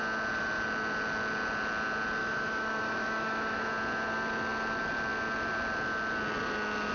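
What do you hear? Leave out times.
RC model Cessna 337's motors and propellers heard from the plane's onboard camera.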